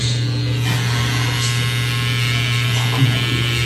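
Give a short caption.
Cordless T-blade hair trimmer buzzing steadily as it is worked along the hairline, cutting in a design.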